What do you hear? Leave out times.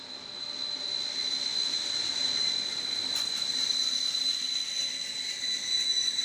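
Freight train of tank wagons entering a siding.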